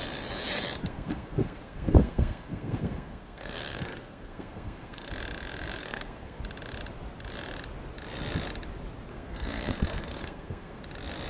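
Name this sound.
fishing reel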